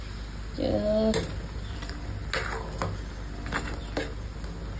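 Prawns boiling vigorously in a stainless-steel pot, with a steady bubbling hiss. A metal ladle stirring in the pot clicks and knocks against it several times.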